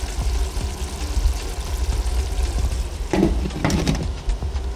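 A glass lid set onto a pan of simmering curry chicken, knocking twice against the rim about three and a half seconds in, over a steady low hum.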